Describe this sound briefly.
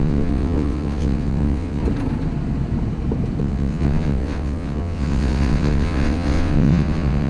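John Deere tractor's diesel engine running under way, with the steady drone of the cab around it; its pitch rises and falls a few times as the engine speed changes.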